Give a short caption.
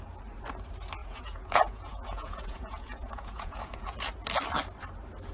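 Nylon webbing straps and metal buckles of a Max Vest II body-weight support harness being handled and adjusted.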